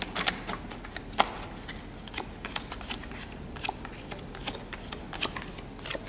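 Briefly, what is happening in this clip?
A deck of playing cards being handled and shuffled in the hands.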